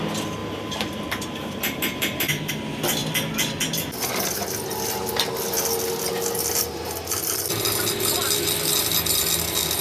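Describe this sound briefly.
Metal clinks and rattles from workshop work on a steel trailer axle and its lifting chains, with voices talking in the background. The background changes abruptly a few times.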